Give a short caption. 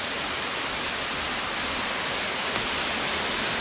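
Steady rushing of water in a mountain stream, an even hiss with no separate splashes or strokes.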